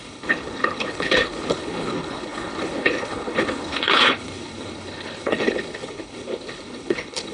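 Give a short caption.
Light metal clicks and taps of steel parts being handled and fitted onto the base plate of a mechanical slot machine mechanism.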